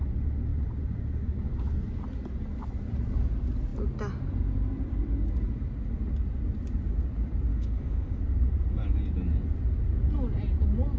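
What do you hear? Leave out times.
Steady low rumble of a car driving, heard from inside the cabin.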